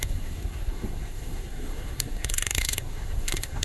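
Sea water sloshing against the side of a small boat, with a low wind rumble on the microphone. Short high rattles break in a few times, the longest about two seconds in.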